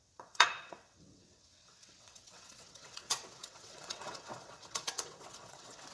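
Wire whisk stirring thick cake batter by hand in a glass bowl, with one sharp clink of the whisk against the bowl about half a second in and a few lighter taps and clicks later over a soft, wet stirring sound.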